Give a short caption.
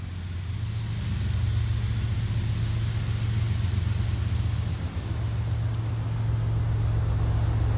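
Freight train rolling past.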